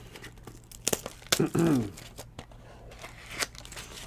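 Clear plastic shrink wrap being torn and crinkled off a trading-card box, in scattered sharp crackles. A throat clear comes in about halfway through.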